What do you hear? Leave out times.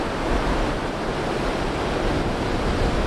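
Ocean surf breaking and washing up the sand.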